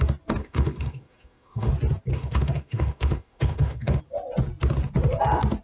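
Typing on a computer keyboard: a quick run of key clicks, with a short pause about half a second in.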